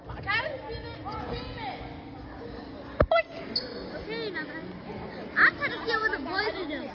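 Children's voices chattering and calling out in a gym hall, with one sharp knock a little under three and a half seconds in.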